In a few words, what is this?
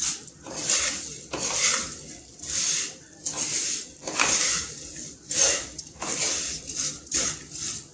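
spatula stirring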